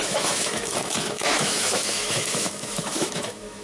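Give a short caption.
Cardboard box being pulled open by hand: packing tape tearing and cardboard flaps crackling in a run of irregular cracks and clicks, with kraft packing paper rustling as the box comes open.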